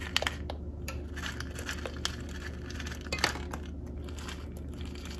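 Pancake batter sizzling faintly in a greased nonstick frying pan, with small irregular crackles and pops, the loudest about three and a half seconds in. A steady low hum lies underneath.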